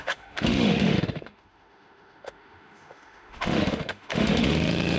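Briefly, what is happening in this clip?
Stihl MS 462 two-stroke chainsaw being pull-started: a few short bursts.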